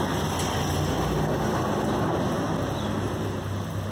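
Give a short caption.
Steady rain falling, heard as an even hiss with a low rumble that slowly fades.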